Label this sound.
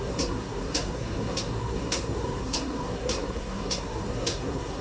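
ticking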